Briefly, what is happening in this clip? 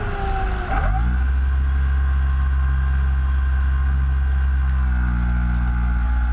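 Electric motor and propeller of an RC flying wing, heard from an onboard camera as a loud, steady hum whose pitch falls, holds, rises and falls again with the throttle.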